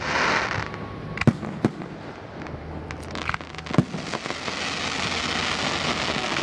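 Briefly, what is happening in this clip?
Aerial fireworks shells launching and bursting in a public display: a busy run of sharp bangs, with several long stretches of hiss from the bursting effects in between.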